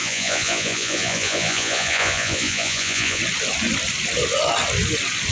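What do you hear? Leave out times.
Steady trickle of running water.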